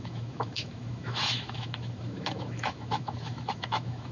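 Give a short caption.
Eating sounds: scattered small clicks and taps of a utensil and packaging, with chewing, over a steady low hum.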